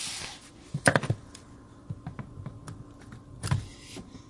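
Needle-nose pliers clicking against the plastic of a Subaru's under-dash fuse box while gripping and pulling out a blade fuse. There is a cluster of sharp clicks about a second in, then scattered light ticks, and another click about three and a half seconds in.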